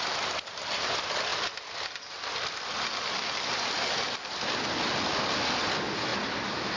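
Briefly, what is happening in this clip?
O scale two-rail model trains running past at close range.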